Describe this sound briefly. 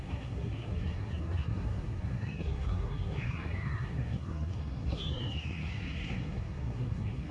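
Outdoor ambience.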